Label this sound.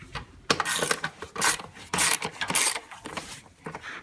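ratchet wrench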